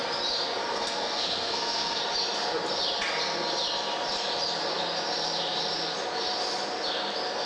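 DVBS-05.1 twin-shaft concrete mixer running empty: steady hum from its 14 kW electric drive and gearbox, with a high squeak repeating about twice a second as the shafts turn.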